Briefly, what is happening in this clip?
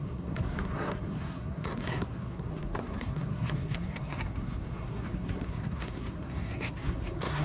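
Utility knife slicing packing tape on a cardboard parcel, with a run of sharp clicks, scrapes and tearing as tape and cardboard flaps are cut and pulled open, over a steady low hum.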